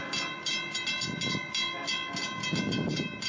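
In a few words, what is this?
crossing bell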